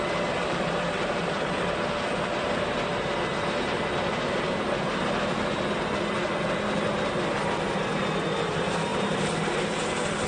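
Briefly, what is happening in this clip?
Claas Jaguar 950 forage harvester chopping corn at work, with a John Deere tractor running alongside: a loud, steady machine drone.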